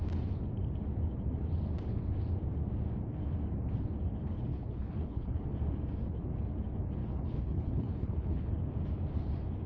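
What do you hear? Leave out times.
Steady low rumble of a city bus driving along, its engine and road noise heard from inside the passenger cabin.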